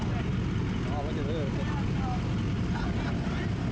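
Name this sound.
truck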